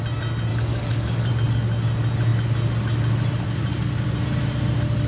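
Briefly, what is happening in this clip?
Freight train approaching: the low rumble of its diesel locomotives builds.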